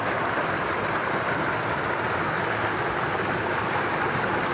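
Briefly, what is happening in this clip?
Waterfall pouring close by: a steady, loud rush of falling water splashing onto rock.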